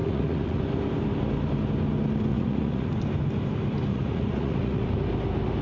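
Mercedes-Benz Actros truck driving at motorway speed, heard from the cab: a steady diesel engine drone under tyre and road noise.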